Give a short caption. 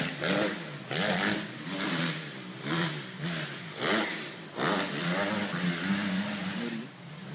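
Motocross dirt bike engine revving on the throttle, its pitch climbing and dropping with gear changes.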